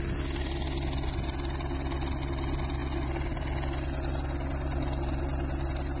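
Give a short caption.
Rescue helicopter's engine and rotor running steadily, a loud unbroken drone with a constant high whine over it.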